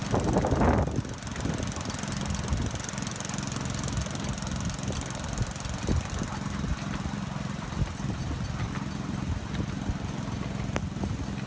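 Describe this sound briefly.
Small engine of a 7¼-inch gauge miniature railway locomotive running steadily while the train travels, with a constant low hum and wheels clicking on the rails.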